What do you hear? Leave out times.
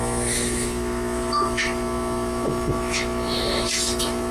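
Steady electrical mains hum made of many even tones, from the aquarium's running equipment, with a handful of short sharp clicks and taps scattered through it.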